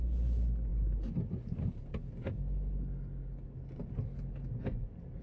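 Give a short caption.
Car driving slowly on a snow-covered road, heard from inside the cabin: a steady low engine and tyre rumble.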